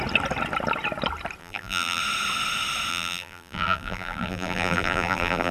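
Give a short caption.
A scuba diver breathing underwater through an open-circuit regulator.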